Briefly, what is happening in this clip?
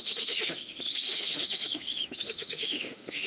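Black stork nestlings calling almost without a break in a fast, buzzy chatter, broken by short pauses.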